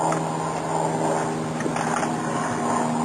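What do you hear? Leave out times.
Single-engine piston aircraft engine and propeller of a Cessna 182 amphibian running at a steady pitch.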